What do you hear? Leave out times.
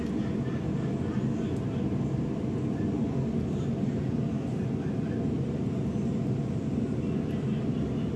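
Gas wok-range burner running on high under an empty steel wok, a loud, steady rush of flame, as the new pan is burned in.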